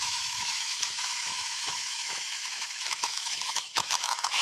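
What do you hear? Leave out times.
Toy remote-control car's small electric motor and gears whirring as it drives, with its wheels crackling over rough ground and scattered clicks.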